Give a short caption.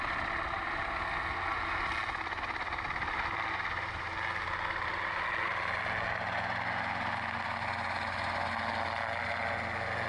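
Robinson R22 helicopter flying low and close: the steady drone of its piston engine and two-blade rotor, with a whooshing tone that sweeps down and back up as the helicopter moves past and turns.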